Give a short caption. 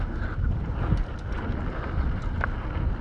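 Mountain bike descending a dirt trail at speed: wind rushing over the camera microphone and tyres running on dirt, with many short clicks and rattles from the bike over bumps.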